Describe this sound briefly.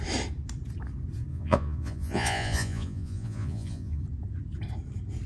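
Hand tools working a brake line in a flaring tool: scattered small metal clicks and scrapes.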